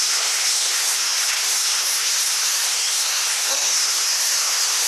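Steady high-pitched outdoor hiss with no distinct events, the kind of ambience a summer campsite gives.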